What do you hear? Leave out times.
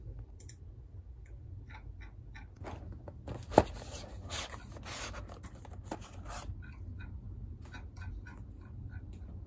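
Close-up handling sounds: a run of small clicks, scrapes and rustles.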